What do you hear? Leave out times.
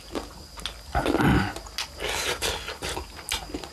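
A person biting and chewing crisp food close to the microphone, with many sharp crunches.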